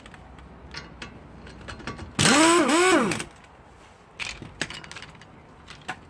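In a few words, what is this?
power wrench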